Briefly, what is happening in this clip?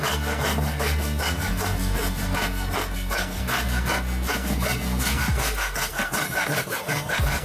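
A 20-inch Hasston Prohex hand saw ripping a wooden board along the grain, in quick, even back-and-forth strokes of the teeth rasping through the wood.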